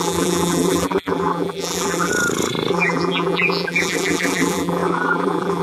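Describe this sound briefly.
A domestic cat purring steadily and closely.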